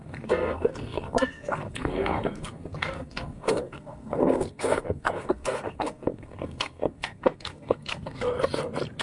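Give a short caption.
Close-miked eating of noodles in broth: wet chewing and lip smacks made of many quick clicks, with several longer noisy slurps of noodles.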